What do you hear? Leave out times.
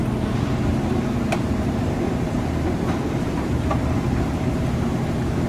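Hitachi escalator running while being ridden upward: a steady mechanical drone with a low hum and a few faint clicks.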